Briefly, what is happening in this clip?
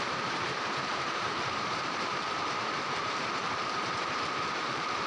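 Heavy rain falling steadily on a waterlogged paved yard and nearby roofs, with runoff pouring off a roof edge, making a steady, even hiss.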